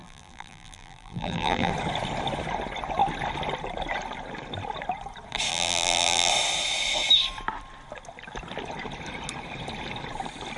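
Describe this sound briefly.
Scuba diver breathing underwater through an open-circuit regulator.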